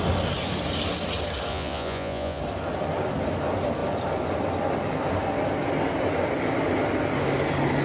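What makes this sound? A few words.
toy train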